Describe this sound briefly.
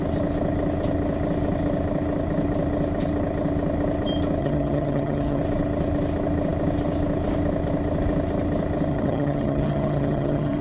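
Mercedes-Benz Citaro G articulated bus's Daimler OM 457 hLA six-cylinder diesel, heard from inside the bus, running at a steady note.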